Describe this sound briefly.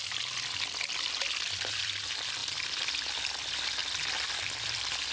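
Hot oil sizzling in a steel wok over a wood fire.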